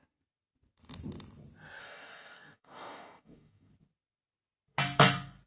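A man's breathing and mouth sounds: audible breaths, like sighs, about one and a half and three seconds in, then a short loud vocal sound near the end.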